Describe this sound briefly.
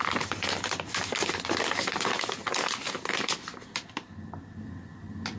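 Plastic dog-treat pouches crinkling and rustling as they are handled and picked up: two long stretches of crackling with a short pause between.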